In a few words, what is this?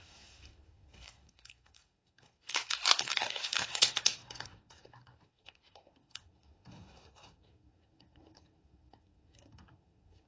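plastic packaging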